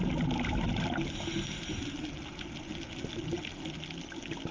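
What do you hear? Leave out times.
Scuba diver breathing through a regulator underwater.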